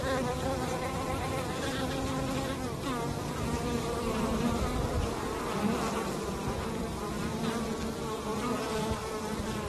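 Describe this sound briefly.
Honeybees buzzing at a hive entrance, workers flying in and landing; a wavering hum that swells and fades as single bees pass close.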